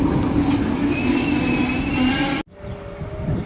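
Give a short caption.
Renfe electric multiple-unit commuter trains running past on the line.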